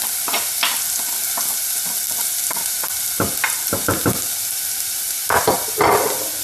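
Chopped ginger frying in olive oil in a saucepan, giving a steady sizzle. Over it a spoon stirs herbs into a pot of lentil dal, with scattered short clinks and scrapes against the pot and a few louder knocks a little under five and a half seconds in.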